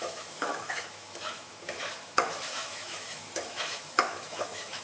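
A spatula stirring and scraping a thick spice paste frying in oil in a metal kadai, over a steady sizzle, with sharp scrapes and taps against the pan at irregular moments. The masala of onion, tomato, chilli and ground spices is being bhuna-fried.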